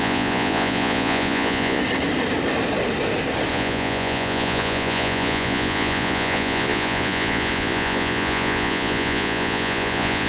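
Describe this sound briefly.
Freight train of boxcars and tank cars rolling past close by: a steady, loud rumble and rattle of steel wheels on the rails.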